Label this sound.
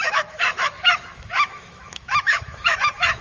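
dog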